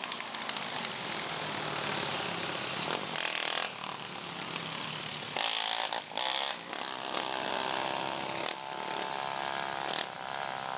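Several racing ATV engines revving and easing off as the quads run round the track, the pitch rising and falling through the turns. Two short bursts of loud rushing noise stand out, about three and a half seconds in and again around five and a half to six and a half seconds in.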